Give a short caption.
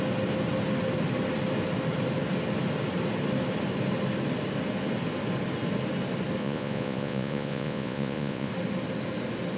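Automatic car wash drying blowers running, a steady rush of air heard from inside the car, slowly getting quieter.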